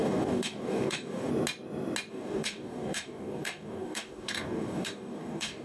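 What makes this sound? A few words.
hammer on anvil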